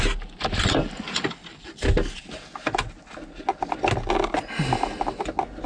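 A metal pick and fingers clicking, tapping and scraping on the plastic ignition switch and steering-column parts while the switch is worked into place: a quick run of small clicks with a couple of louder knocks.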